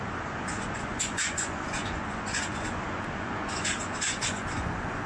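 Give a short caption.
Steady low outdoor background rumble with many short, sharp high-pitched ticks at irregular intervals.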